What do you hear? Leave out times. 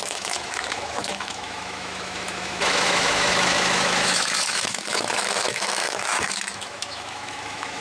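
A car engine idling while a tyre rolls over and crushes plastic toys and plastic bottles of water beads: about six bursts of sharp cracking and snapping, with stretches of just the engine between them and abrupt cuts from one crush to the next.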